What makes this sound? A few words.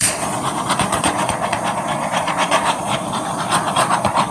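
butane torch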